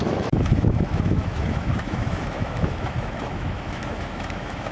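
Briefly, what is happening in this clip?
Water gushing and splashing as catfish pour from a fish-stocking truck's tank outlet into the lake, with wind buffeting the microphone.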